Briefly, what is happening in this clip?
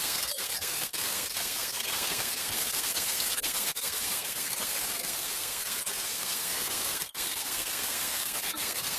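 Angle grinder with a sanding disc running against the fiberglass hull of a small sailboat: a steady, dense grinding noise, played sped up, with a few momentary breaks.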